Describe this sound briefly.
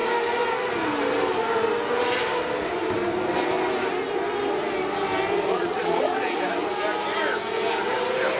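A pack of winged sprint cars racing on a dirt oval. Several V8 engines run hard at once, their pitches overlapping and rising and falling continuously as the cars go around the track.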